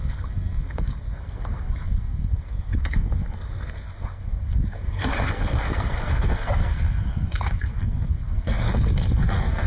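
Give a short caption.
Wind rumbling on the microphone, with water splashing and washing around a kayak being paddled.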